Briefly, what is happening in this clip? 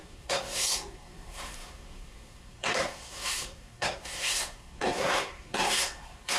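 A metal blade scooping all-purpose joint compound from a bucket and scraping it onto a plasterer's hawk.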